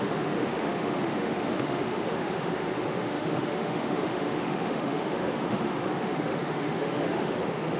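Steady rushing background noise, with one short click near the end.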